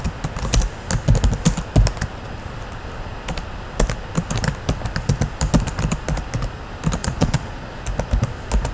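Computer keyboard typing in bursts of quick keystrokes, with short pauses between runs.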